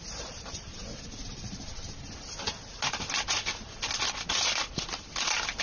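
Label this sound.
pencil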